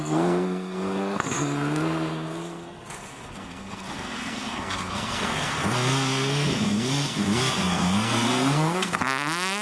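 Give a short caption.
Mitsubishi Lancer Evolution rally cars' turbocharged four-cylinder engines revving hard, the pitch climbing and dropping again and again with gear changes and lifts of the throttle. One car goes past.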